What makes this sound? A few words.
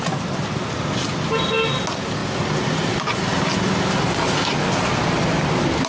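street traffic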